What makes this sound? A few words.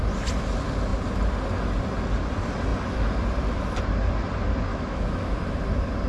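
rumble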